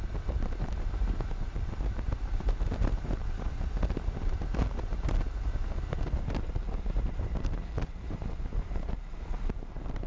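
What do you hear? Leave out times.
Yamaha sport motorcycle riding at road speed, its engine running under heavy wind buffeting on the tank-mounted microphone, with a few brief knocks along the way.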